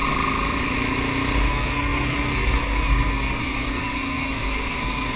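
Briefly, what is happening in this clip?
BMW G 310 GS's single-cylinder engine running while riding.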